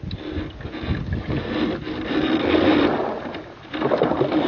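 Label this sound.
boat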